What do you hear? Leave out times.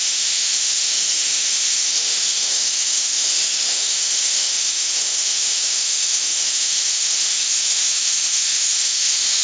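Oxy-acetylene powder flame-spray torch burning steadily while spraying metal powder: a loud, even, high hiss of the flame and gas jet that never stops or changes.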